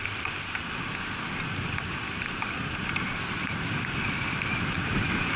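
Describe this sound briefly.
Bicycle tyres hissing on wet asphalt with wind on the microphone as the bike rides along.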